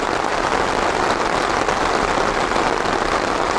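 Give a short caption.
Steady rain falling on pine trees: an even, unbroken hiss of many drops, with no let-up.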